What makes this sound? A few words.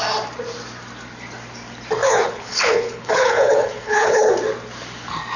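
baby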